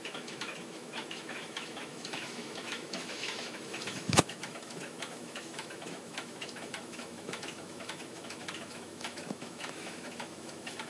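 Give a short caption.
Cuckoo clock's pendulum movement ticking steadily while the clock is shifted side to side on the wall to put it in beat, aiming for an even tick-tock.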